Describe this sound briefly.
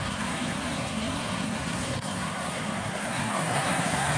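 Claas Lexion 7500 combine harvester running under load while cutting barley: a steady engine drone mixed with the rushing noise of the header and threshing gear.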